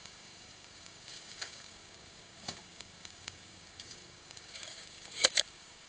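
Steady hum of a computer power supply and its fan. A faint click comes near the middle, then two sharp pops in quick succession near the end.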